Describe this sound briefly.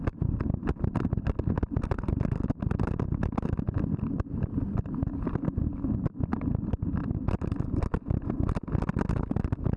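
Wind rushing over the microphone of an action camera mounted on a mountain bike moving at about 45 km/h. Dense, irregular rattling clicks and knocks from the bike jolting over rough ground run through it.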